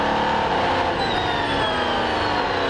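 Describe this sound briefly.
Audi R18 LMP1 hybrid race car's V6 turbodiesel engine heard from inside the cockpit. The revs climb and fall again and again as the car accelerates out of corners and slows into them on a tight track.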